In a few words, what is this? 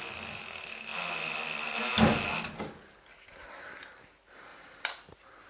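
cordless drill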